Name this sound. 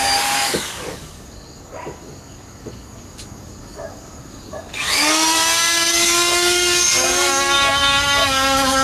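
rotary tool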